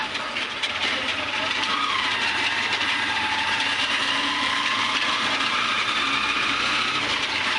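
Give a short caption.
Honda motorcycle engine of a sidecar tricycle running under way, its pitch shifting up and down with the throttle.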